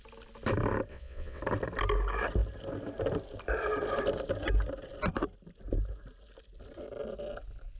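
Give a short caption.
Water sloshing and gurgling around a camera held underwater, over a steady low rumble, with several sharp knocks along the way.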